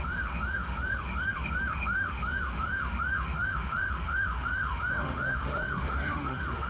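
Emergency vehicle siren in fast yelp mode: a rapid up-and-down whoop repeating about four times a second. About four and a half seconds in, a lower, wavering tone joins it.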